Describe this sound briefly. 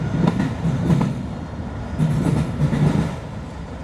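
Freight train of autorack cars rolling steadily past, its steel wheels clacking in a rhythm.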